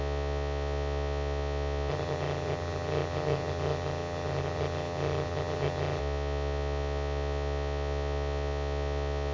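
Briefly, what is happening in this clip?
Steady electrical hum: a low drone with several steady higher tones above it, unchanging throughout.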